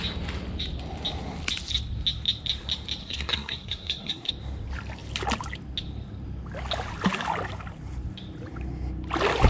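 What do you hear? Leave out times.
Pond water sloshing and splashing around a person's legs as he wades out into it, with loud bursts at several points and breathing close to the microphone.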